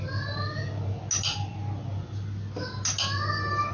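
A steel spoon clinking against bowls as melted ghee is spooned into flour: two quick pairs of clinks, about a second in and again near the end, each leaving a short metallic ring.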